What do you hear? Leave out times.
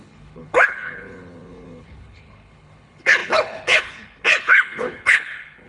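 Small Chihuahua barking: two single sharp, high yaps.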